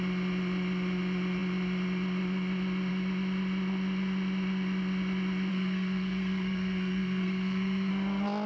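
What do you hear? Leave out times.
Sportbike's inline-four engine, heard onboard.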